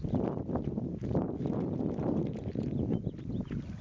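Wind buffeting the microphone: an irregular low rumble with scattered knocks.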